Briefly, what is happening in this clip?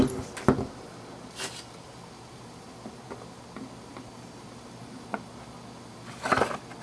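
Handling noises of a metal snap-hook clasp and leather strap being fitted to the case.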